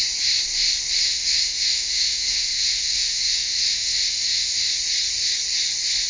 Ulupınar Mahallesi, Çıralı Yolu, Kemer/Antalya, Turkey - Cicadas daytime
Aylak Yaşam Camp, cicadas in daytime
28 July 2017, 12:18